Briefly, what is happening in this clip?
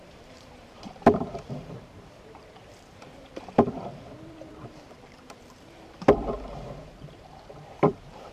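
Canoe paddling on calm water.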